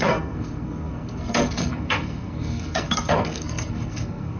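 Blocks of dry instant ramen noodles set down in a glass baking dish: about six short, light knocks and scrapes against the glass, the loudest near the start and about one and a half seconds in.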